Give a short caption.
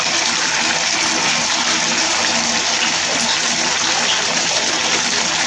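A pot of laing, taro leaves and dried fish in coconut milk, boiling hard with a steady bubbling and fine popping.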